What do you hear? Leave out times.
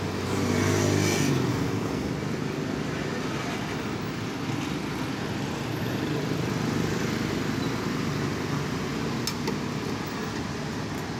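FRD-1000 continuous band sealer with date coder running: its motor and moving conveyor and drive belts give a steady mechanical whir.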